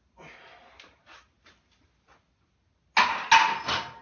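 Hard breathing after a heavy set, then near the end three loud metallic clanks in quick succession that ring on afterwards, like steel gym weights or a barbell striking the rack.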